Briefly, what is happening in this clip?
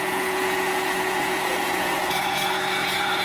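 Electric kitchen blender motor running steadily while blending milk with bananas, dates and almonds into a shake.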